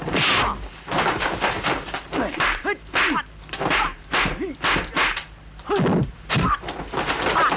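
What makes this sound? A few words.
fight sound effects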